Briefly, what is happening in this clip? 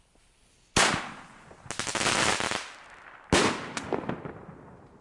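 Toschpyros 30 mm bomb tube (single-shot firework mortar) firing.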